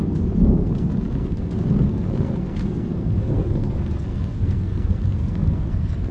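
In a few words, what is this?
thunder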